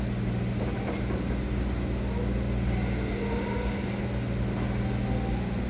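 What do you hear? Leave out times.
Steady low mechanical hum with faint short whines now and then, from a STILL battery-electric reach truck driving away down the aisle.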